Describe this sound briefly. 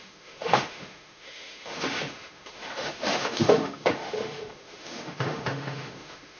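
Rustling and knocking from a person moving about right next to the camera.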